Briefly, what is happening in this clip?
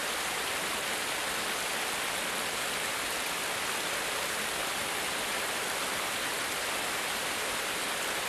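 Small cascade on a stream: water pouring over a low stone step in a steady, even rush.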